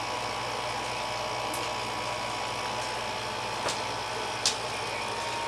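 GoldStar window air conditioner running with a steady hum, a few short clicks over it.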